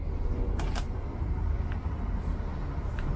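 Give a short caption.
Sony A7 mirrorless camera's shutter firing, released by an infrared remote.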